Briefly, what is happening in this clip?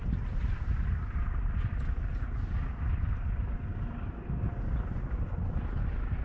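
Strong wind buffeting the microphone: a heavy, uneven low rumble with a rushing hiss above it.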